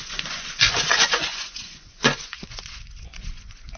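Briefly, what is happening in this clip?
A mattock chopping into rocky, earthy ground.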